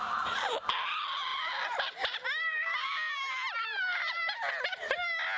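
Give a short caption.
Two women laughing hysterically, with high-pitched, shrieking bursts of laughter.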